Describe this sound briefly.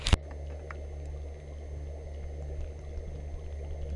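Water sloshing and splashing against a small fishing boat over a steady low hum.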